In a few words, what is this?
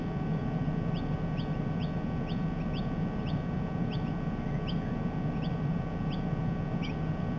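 chirping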